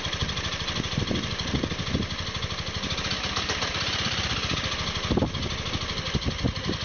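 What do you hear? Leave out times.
Piaggio MP3 400 scooter's water-cooled four-stroke single-cylinder engine idling steadily.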